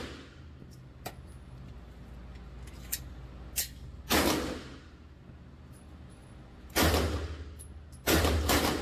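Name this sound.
pistol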